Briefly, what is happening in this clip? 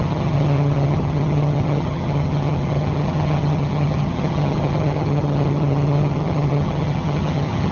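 Cessna 150's four-cylinder Continental O-200 engine and propeller running steadily in flight, heard from inside the cabin.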